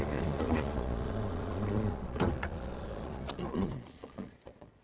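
Bobcat E55 mini excavator's diesel engine running steadily, with a sharp click about two and a half seconds in; then the engine winds down and stops a little over halfway through.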